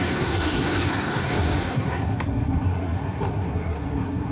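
Kitchen tap running, water splashing in the sink with a steady hiss that is loudest for the first two seconds and then dies down.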